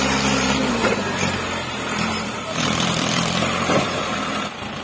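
Mahindra Arjun 605 tractor's four-cylinder diesel engine working under the load of a full sugarcane trolley, its pitch rising and falling, with a couple of knocks. It eases off near the end.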